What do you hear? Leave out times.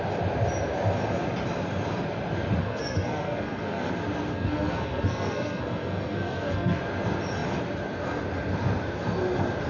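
Running noise of a passenger train heard from inside a carriage: a steady rumble of wheels on rail while a container freight train passes on the next track.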